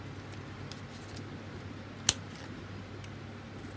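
Scissors trimming the edge off a paper tag: quiet cutting with one sharp snip a little over two seconds in and a few faint clicks, over a faint low hum.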